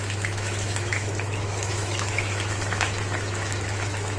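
Batter-coated cauliflower florets deep-frying in hot oil in a kadai: a steady sizzle with scattered crackles.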